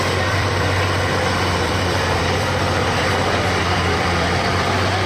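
Fendt 930 Vario tractor's six-cylinder diesel pulling hard and steady against a tractor-pulling sled, a low even drone that holds at one pitch: the engine is held under heavy load as the sled's weight builds up.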